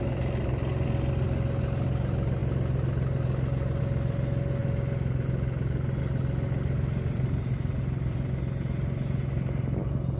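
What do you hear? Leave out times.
Steady engine-like drone of heavy machinery running.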